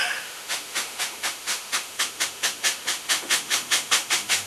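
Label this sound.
paintbrush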